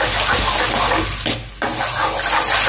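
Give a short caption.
Food sizzling as it fries in a hot pan, stirred with a utensil that scrapes and clicks against the pan. The high hiss is steady, with the stirring strokes coming irregularly throughout.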